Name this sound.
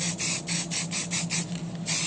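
spray can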